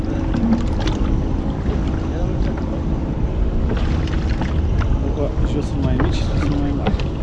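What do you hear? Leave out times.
Steady low rumble of wind and water aboard a boat, with scattered knocks and clicks of fishing gear and faint, muffled voices.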